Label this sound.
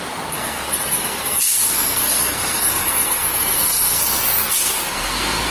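bus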